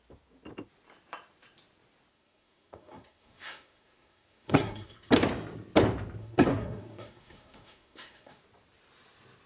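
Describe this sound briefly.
Metal drivetrain parts clinking and clanking as wheel shafts and drive sprockets are fitted into the Argo 8x8's hull.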